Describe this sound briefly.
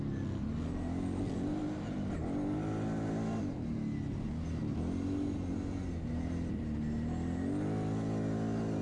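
ATV engine of the riding quad, revving up and easing off again and again as it accelerates and slows on a dirt track, its pitch rising and falling.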